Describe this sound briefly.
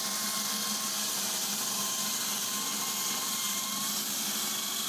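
Large block-cutting circular saw slicing through a 290 mm thick stone block: a steady high whine from the spinning blade over a harsh grinding hiss.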